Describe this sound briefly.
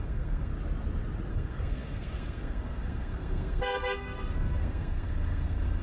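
Steady city street traffic rumble.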